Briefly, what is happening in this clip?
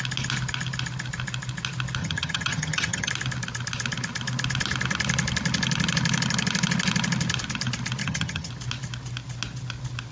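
1938 Willcox & Gibbs motorized chainstitch sewing machine running: a steady motor hum under fast, even clicking of the needle mechanism.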